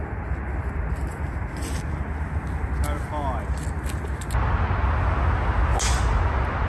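A golf club striking the ball on a tee shot: one sharp crack about two-thirds of the way through.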